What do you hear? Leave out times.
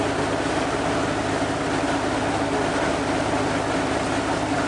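A boat's engine running steadily under way, with the rush of river water along the hull.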